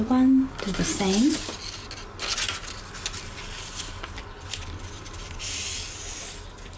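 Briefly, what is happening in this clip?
Paper and card rustling and sliding on a desk as card mounts, envelopes and printed sheets are handled.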